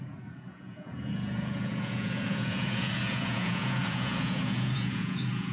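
A steady low hum under a rushing noise like road traffic; the rush swells about a second in and eases off near the end.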